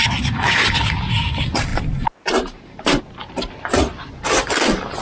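Short scraping and rubbing sounds of things being handled, in a run of separate strokes, with the sound dropping out for a moment a little over two seconds in.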